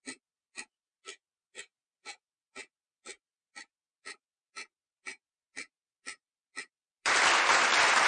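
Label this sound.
clock ticking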